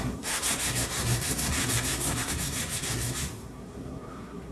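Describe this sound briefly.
Fine 240-grit sandpaper wrapped around a wooden block, rubbed back and forth along the grain over the flat face of a small octagonal wooden piece. Two bouts of quick strokes.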